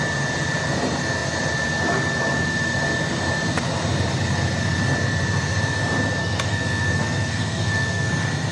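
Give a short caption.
Poultry deboning machine (bone-meat separator) running.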